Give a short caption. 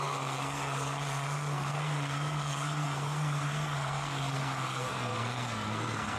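International Harvester pulling tractor's diesel engine running hard under load as it drags a weight-transfer sled.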